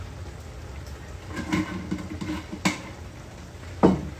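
Pots and cooking utensils clattering during cooking, with a sharp knock about three seconds in and a louder knock near the end.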